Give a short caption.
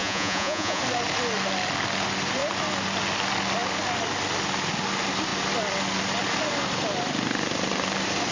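Military helicopters (an OH-6 light scout, an OH-1 and an AH-64D Apache) flying low and hovering close by, giving a steady rotor and turbine noise with a thin high whine. Spectators' voices chatter underneath.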